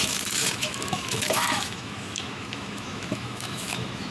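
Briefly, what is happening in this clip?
Hands squeezing and kneading the stringy pulp of a ripe palmyra palm fruit in a steel bowl.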